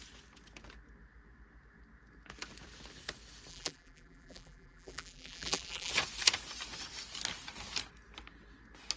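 Newspaper pages rustling and crinkling as they are handled, in three bursts, the loudest about five and a half to six and a half seconds in.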